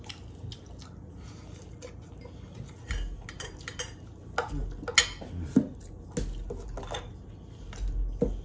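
Cutlery clinking and scraping against dinner plates during a meal of fried rice, in irregular short knocks, the loudest a little past the middle.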